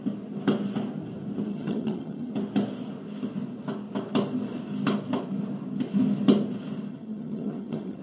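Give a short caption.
Amateur New Year fireworks going off: an irregular stream of bangs and crackles.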